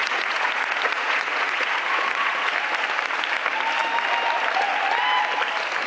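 An audience applauding steadily, with a few voices calling out over the clapping.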